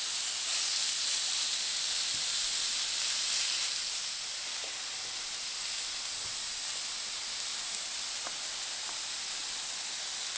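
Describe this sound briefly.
Diced raw chicken and bacon-wrapped sausages sizzling as they are laid onto the hot ridged grill plate of a Silvercrest PD-8919 raclette grill.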